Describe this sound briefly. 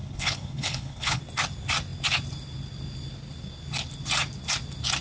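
Young papaya being scraped into shreds with a scraper, in short quick strokes: about a dozen scrapes in two bursts.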